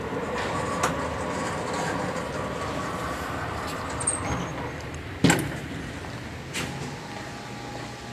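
Hydraulic elevator's pump motor running as the car is sent upward: a steady hum with a faint whine that eases off in the second half. Two sharp knocks sound partway through.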